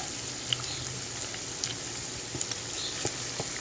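Corn fritters deep-frying in hot oil: a steady low sizzle with scattered small pops and crackles. The tail of a rooster's crow cuts off just at the start.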